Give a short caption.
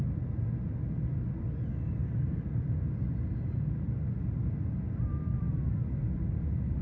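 Steady low rumble inside the cabin of a Boeing 747-400 airliner, heard from a window seat behind the wing: the jet engines and the airflow past the fuselage during the descent toward landing.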